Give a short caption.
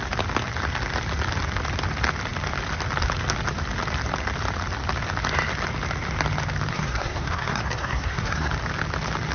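Steady rain falling on a wet street, with many small, sharp drop ticks close by.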